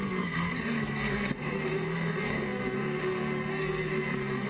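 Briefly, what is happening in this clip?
Class 1 off-road race buggy's engine heard from on board, revving up and dropping back again and again as the car accelerates out of and brakes into corners.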